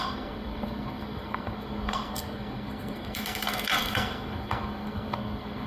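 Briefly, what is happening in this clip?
Phillips screwdriver turning out the small screws in the plastic base of a Dell wireless mouse.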